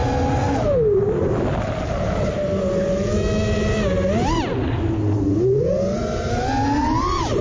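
FPV quadcopter's brushless motors whining, pitch rising and falling with the throttle: a quick sharp blip about four seconds in, and a long climb near the end that drops away. A rough low rush of wind and propwash runs underneath.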